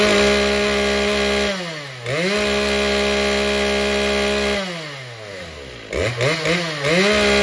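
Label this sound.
chainsaw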